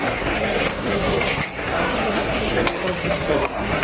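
A flat knife spreading and scraping swordfish fish paste across a metal board, over a steady sizzle of deep-frying oil.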